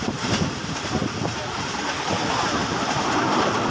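Khyber Mail passenger train running at speed, heard from aboard: a steady rumble and rattle of the coaches with irregular clattering knocks from the wheels on the track.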